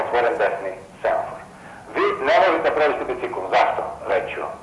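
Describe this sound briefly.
Speech: a man talking continuously over a telephone line.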